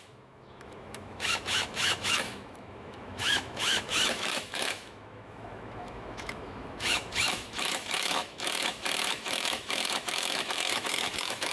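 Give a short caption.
Cordless DeWalt power driver running bolts into a water pump housing.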